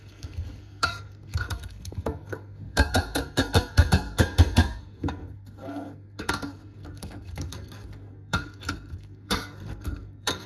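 Wire potato masher crushing blueberries in a stainless steel pot: metal clinking and knocking against the pot, with a fast run of taps, about five a second, in the middle.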